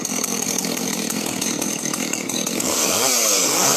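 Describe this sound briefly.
Husqvarna 285CD two-stroke chainsaw running with no load, idling steadily and revved up several times. Each rev sweeps up to a high scream, holds briefly, and falls back to idle.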